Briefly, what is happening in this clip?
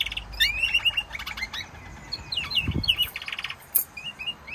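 Pet canaries singing almost without pause: long, fast trills and runs of quick repeated chirps, with many short rising notes.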